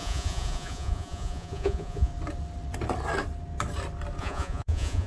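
Metal spoon stirring and scraping through soy sauce, brown sugar and sesame seeds in a nonstick pan, with a few sharp clinks of the spoon against the pan. A hiss from the soy sauce poured into the pan fades at the start.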